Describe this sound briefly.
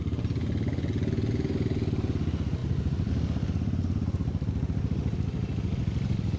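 A small off-road engine starts abruptly close by and runs loudly, with a fast, pulsing exhaust beat, and there is some revving.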